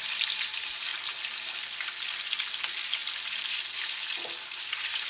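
Floured chicken pieces frying in hot oil in a saucepan: a steady sizzle with scattered small crackles.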